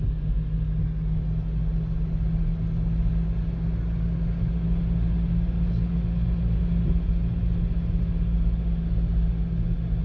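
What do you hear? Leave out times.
Renault Clio driving along a country road, heard from inside the cabin.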